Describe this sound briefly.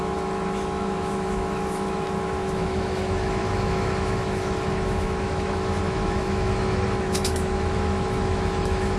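Scania K230UB bus heard from inside the passenger saloon while under way: its five-cylinder diesel and drivetrain run with a low rumble and a steady whine.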